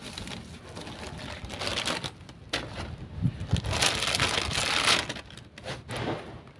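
Crinkling and rustling with scattered clicks and knocks, loudest and longest between about three and a half and five seconds in.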